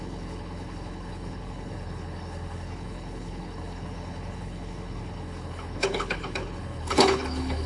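Hitachi excavator's diesel engine running steadily, then growing louder about six and a half seconds in as the hydraulics take load. A run of sharp knocks and cracks of wood comes near the end, the loudest just after the engine note rises, as the steel bucket and thumb work against the trees.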